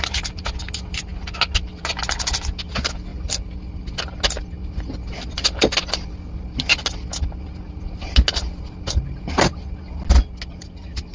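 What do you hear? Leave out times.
Metal clicks and clinks of a small ratchet wrench working the bolts of a 4L60E transmission oil pump.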